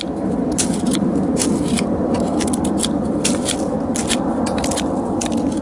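Saami-style knife blade whittling shavings off a wooden stick: a quick series of short, crisp scraping cuts, a few strokes a second, the blade passing through the wood with little effort. A steady low rumble runs underneath.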